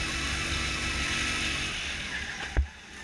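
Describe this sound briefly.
Go-kart engine running hard under the driver, its pitch repeatedly rising and falling as the kart accelerates down the straights and slows into corners, over a steady heavy low rumble.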